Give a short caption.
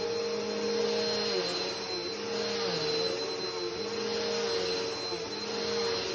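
Upright vacuum cleaner running on an area rug: a steady motor whine with a thin high tone above it over the rush of suction.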